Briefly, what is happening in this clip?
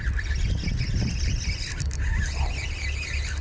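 Wind rumbling on the microphone, with knocks and handling noises from fishing gear.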